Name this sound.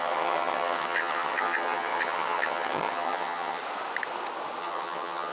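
traffic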